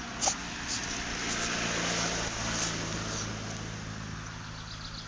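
French bulldog snuffling with its nose down in loose garden soil, over the steady hum of an engine running throughout.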